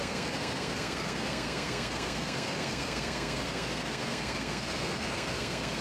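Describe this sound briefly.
Steady, even rush of running water from an indoor rock-lined water feature, with a low rumble underneath and no changes.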